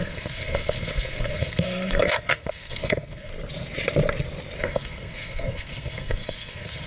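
Footsteps crunching through dry grass and crusted snow while brush scrapes past. A few sharp clacks stand out one and a half to two and a half seconds in.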